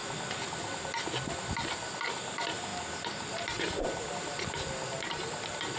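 Wooden spatula knocking and scraping against a soot-blackened cooking pot as food is scooped out, a sharp click about every half second. A steady high insect drone runs underneath.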